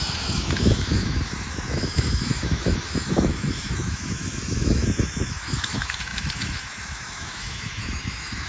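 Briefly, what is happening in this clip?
Aerosol spray-paint can hissing in a continuous spray as it coats a target plate in white paint.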